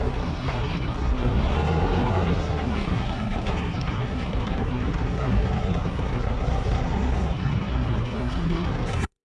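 Doosan DX200 tracked excavator's diesel engine running steadily as the machine works its ditch-cleaning bucket. The sound cuts off abruptly near the end.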